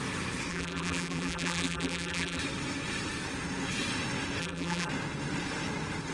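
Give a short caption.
Freight cars of a passing train rolling by: a steady rumble of wheels on rail.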